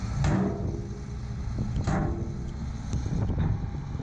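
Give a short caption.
SHACMAN F2000 dump truck's diesel engine running steadily as its tipper bed is raised and rock and dirt slide out. Stones knock and tumble onto the pile throughout.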